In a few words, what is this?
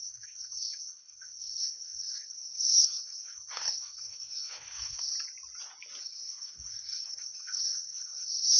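insects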